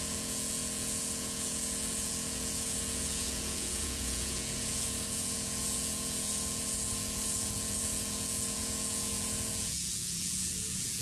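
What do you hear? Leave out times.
Aerosol spray paint can hissing steadily as paint is sprayed onto a motorcycle engine cover.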